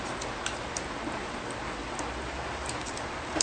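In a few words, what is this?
ribbon cable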